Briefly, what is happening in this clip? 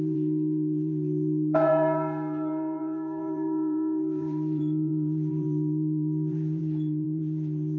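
Swinging bronze church bells of a full peal heard from inside the belfry.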